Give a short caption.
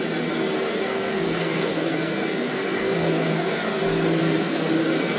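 Commercial upright vacuum running steadily while it is pushed over heavily soiled carpet, picking up grit and debris with a crunching sound.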